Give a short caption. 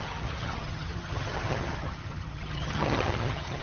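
Wind buffeting the microphone over small waves lapping the shoreline.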